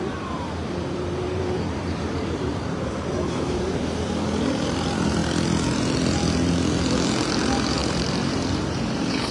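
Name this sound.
vehicle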